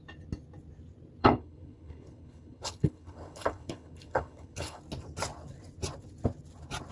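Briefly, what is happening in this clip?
Metal fork clinking and scraping against a stainless steel bowl while grated cheese is stirred into mashed potatoes.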